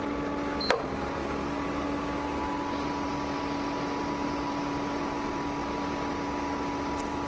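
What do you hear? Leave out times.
Induction cooktop running: a steady electrical hum with a fan.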